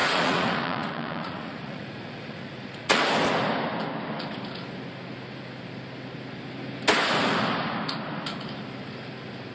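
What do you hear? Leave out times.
SAIGA 12-gauge semi-automatic shotgun firing 2¾-inch slugs.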